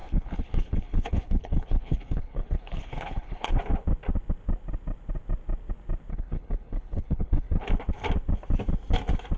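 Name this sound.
thumping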